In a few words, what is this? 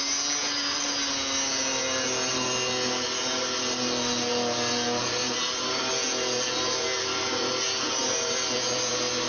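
sander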